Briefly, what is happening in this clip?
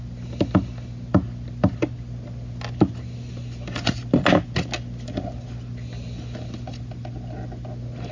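Hands handling a glue stick, a paper cut-out and a spiral notebook on a wooden desk: scattered taps, clicks and scratchy rubbing of paper.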